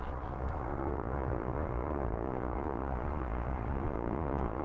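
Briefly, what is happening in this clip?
Jet noise from an Airbus A321-231's two IAE V2500 turbofans on final approach: a steady rumble with a held high whine.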